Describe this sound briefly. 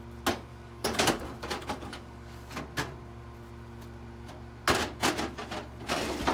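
Rear-loader garbage truck idling with a steady low hum while cardboard boxes and bulky household junk are thrown into its hopper.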